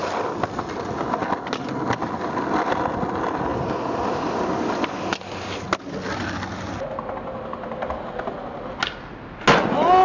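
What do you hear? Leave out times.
Skateboard wheels rolling on concrete and asphalt, broken by sharp clacks of boards popping and landing during tricks.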